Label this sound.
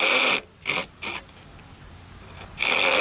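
hand saw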